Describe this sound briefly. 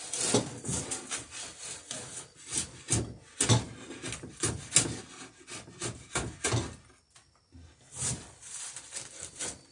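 Drawknife paring the edge of a wooden dory plank to cut the stern bevel: runs of short, quick scraping cuts in the wood, with brief pauses between runs.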